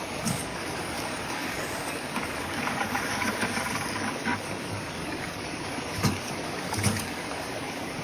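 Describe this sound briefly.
Creek water rushing steadily, with water sloshing in a plastic bucket as a sluice mat is rinsed out and the bucket is emptied into a gold pan.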